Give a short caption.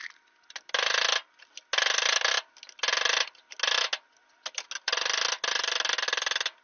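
Hand-tool work on a ribbed rubber window seal strip: scattered clicks of pliers and metal.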